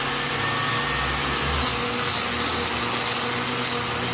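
Imarflex Multi-Blender's electric motor running steadily at speed, blending a liquid mixture of raw eggs, shrimp and spirulina.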